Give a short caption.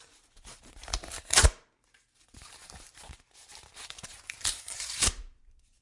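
Cardboard being torn again and again.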